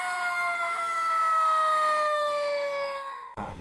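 Fire engine siren wailing, its pitch falling slowly and steadily for about three and a half seconds before cutting off abruptly.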